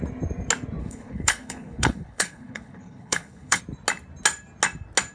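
Machete blade chopping at the husk of a dry coconut, peeling it: short, sharp knocks with a slight metallic ring, about two a second, with a couple of brief pauses.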